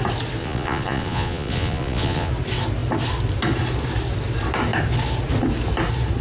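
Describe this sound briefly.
Red silicone spatula stirring and scraping fine vermicelli and cashews roasting in ghee in a nonstick kadai over a low flame, with irregular light taps and clicks against the pan, over a steady low hum.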